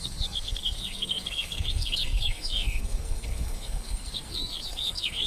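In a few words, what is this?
songbird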